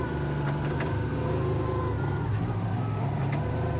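Kubota R430 compact wheel loader's diesel engine running under the operator, with a whine that rises and falls in pitch as it drives, heard from the cab.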